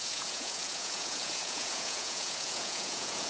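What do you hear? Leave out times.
Water spinach sizzling as it is stir-fried and turned with a wooden spatula in a steel wok, over the wash of sea water on the shore.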